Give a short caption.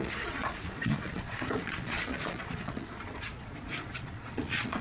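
A litter of whippet puppies scrabbling in and around a cardboard box: a steady, irregular clatter of claws scratching on cardboard and brick.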